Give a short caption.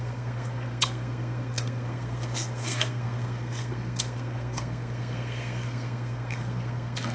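Close-miked mukbang eating: a man biting and chewing Cajun corn on the cob, with sharp wet mouth clicks, lip smacks and crunches scattered irregularly, over a steady low hum.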